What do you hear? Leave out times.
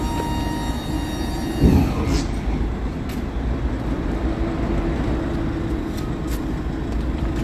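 Steady low hum of a Scania R tractor unit's diesel engine idling.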